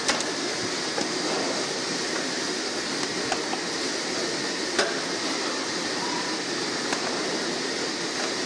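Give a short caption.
A long metal ladle stirring rice in a large aluminium cooking pot, knocking sharply against the pot a few times, over a steady loud rushing noise.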